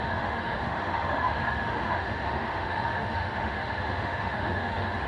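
Steady running noise of an express passenger train, its last coach's wheels rolling on the rails, heard from the rear end of the train.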